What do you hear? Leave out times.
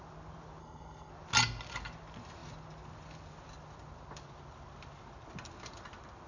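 Scattered metallic clinks and knocks of hardware being handled.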